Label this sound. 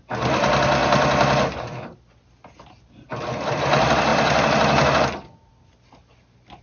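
sewing machine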